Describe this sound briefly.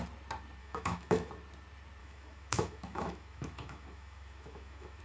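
Plastic K'nex rods and connectors clicking and snapping together under the fingers: a string of faint, separate clicks and taps with pauses between.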